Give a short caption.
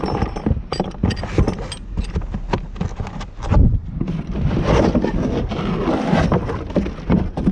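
Irregular clattering and clinking of hard objects knocking together.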